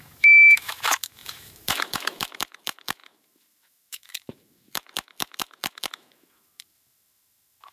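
Shot-timer start beep, then an Atlas Gunworks Athena Tactical 2011 pistol firing a fast string of about six shots, a brief pause for a magazine reload, and a second fast string of about six shots.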